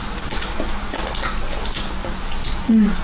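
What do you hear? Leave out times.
Close-up chewing of soft glazed doughnut: wet, sticky mouth clicks and smacks at irregular intervals.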